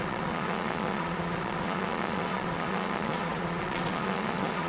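Microwave oven running with a steady electric hum, with a couple of light clicks near the end.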